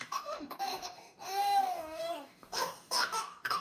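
A baby laughing hard in repeated high-pitched bursts, with one long drawn-out laugh about halfway through.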